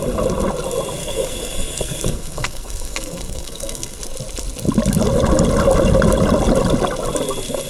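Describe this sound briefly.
Scuba diver breathing underwater through a regulator.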